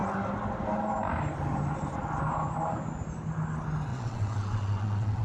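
A small radio-controlled airplane's motor and propeller droning overhead, its pitch dropping in steps, with wind buffeting the microphone.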